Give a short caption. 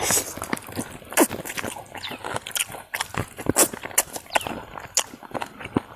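A man eating chicken curry with his hands, close to a clip-on microphone: wet chewing and smacking, broken by sharp, irregular crunches and clicks as he bites into the chicken and its bones.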